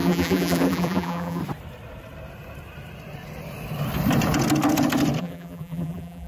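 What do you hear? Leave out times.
Electric RC car running on plastic water-jug wheels: the motor whirring while the jugs scrape and rumble over a paved slope.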